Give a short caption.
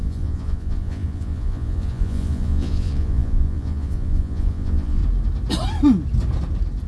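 Steady low rumble of a car driving slowly over a gravel dirt road, heard from inside the cabin.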